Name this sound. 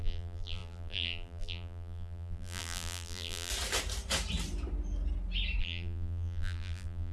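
birds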